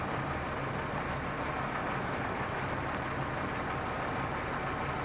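Sportfishing boat's engine running steadily at low speed, under a constant rushing of water along the hull.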